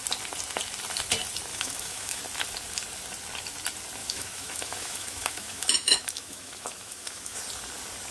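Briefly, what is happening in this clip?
Plantain strips deep-frying in hot oil in a pot: a steady bubbling sizzle with many small pops and crackles.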